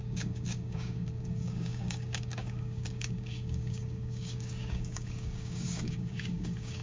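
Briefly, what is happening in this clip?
Scattered light clicks and scrapes of trading cards and plastic card holders being handled and set in stands, over a steady low hum.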